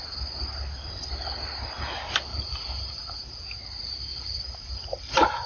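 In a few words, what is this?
insects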